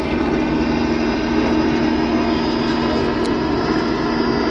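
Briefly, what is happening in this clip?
Police helicopter flying overhead, its rotor and engine making a steady drone with a low pitched hum. The sound changes abruptly a few times where different clips are joined.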